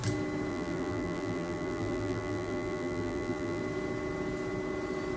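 Stepper motors of a Sub33D home-built 3D printer running an auto-home. A few sharp clicks come first, then a steady pitched whine for about five seconds that cuts off suddenly when the axes reach home.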